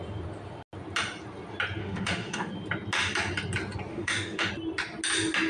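Metal spoon stirring salad dressing in a glass bowl, clinking against the glass in a quick, irregular run of sharp clicks that starts about a second in.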